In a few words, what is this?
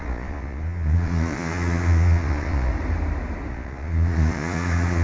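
car exhaust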